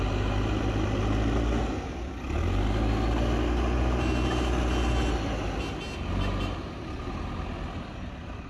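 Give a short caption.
Diesel engines of a JCB backhoe loader and a tipping tractor running.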